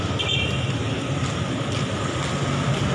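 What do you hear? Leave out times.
Roadside traffic: car and motorcycle engines running and passing in a steady din.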